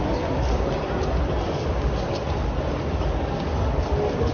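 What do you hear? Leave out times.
Pedestrian-street ambience: faint voices of passers-by over a steady low rumble.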